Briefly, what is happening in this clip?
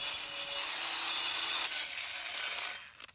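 Angle grinder grinding down the front edge of a cast-stone pool coping piece to even out its uneven thickness. The high whine and rough grinding run on, the whine changing a couple of times.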